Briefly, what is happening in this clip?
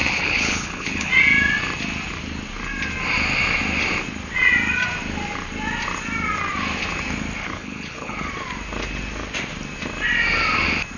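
Domestic cat purring while she gives birth, a faint, steady low purr.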